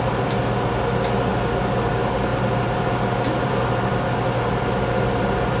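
Steady low room hum, with a few faint light clicks as the small lathe's table and spindle are adjusted by hand.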